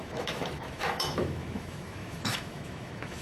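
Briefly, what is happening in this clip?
Paper planner pages and supplies being handled.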